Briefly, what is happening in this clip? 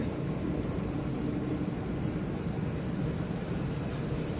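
New York City Subway 1 train of R62A cars running past along the station platform: a steady rumble of steel wheels on rail.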